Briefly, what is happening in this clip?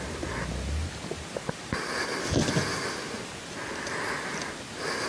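Strutting wild turkey gobbler spitting and drumming: a sharp puff.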